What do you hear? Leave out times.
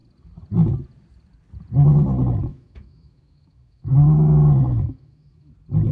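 Lion roaring a full bout.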